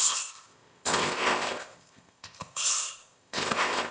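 Whole coffee beans tipped from a metal tablespoon into the Mr. Coffee blade grinder's empty chamber, clattering in four short rattles about a second apart.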